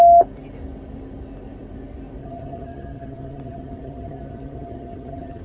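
One loud, steady radio beep about half a second long, with a click at its start and end, from the police radio. After it, a steady low hum from the patrol car.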